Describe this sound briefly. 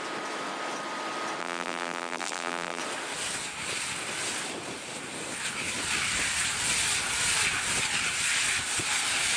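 A John Deere tractor and the McHale round baler-wrapper it pulls, running as they bale and wrap silage: a dense mechanical noise.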